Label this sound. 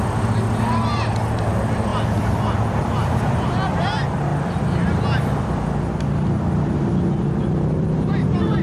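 shouting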